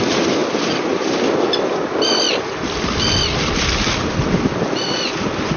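Wind buffeting the microphone over the wash of the sea along a small fishing boat's hull, a steady rushing noise. A short, high chirp sounds four times, in two pairs about a second apart.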